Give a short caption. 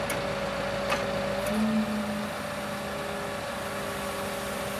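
Scania R730 crane truck's V8 engine running steadily, driving the hydraulics as the Hiab loader crane's boom is raised, with a steady whine over the engine hum.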